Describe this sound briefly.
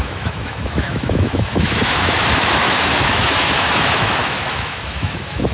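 Ocean surf on a beach.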